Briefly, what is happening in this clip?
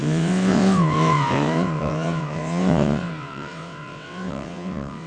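A car spinning donuts.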